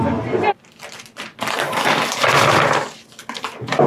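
A short bit of speech, then plastic snack wrappers crinkling as they are handled for about a second and a half.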